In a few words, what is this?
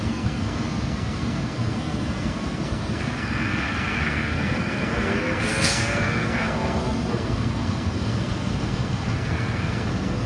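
ambulance engine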